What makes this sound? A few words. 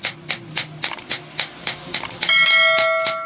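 hammer on anvil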